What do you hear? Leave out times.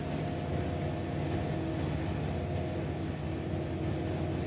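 Mercedes-Benz O345 Türk city bus running, its diesel engine humming steadily under a rumble of running noise.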